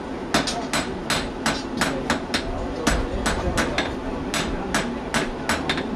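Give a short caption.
Blacksmith's hand hammer striking a hot iron bar on a steel anvil.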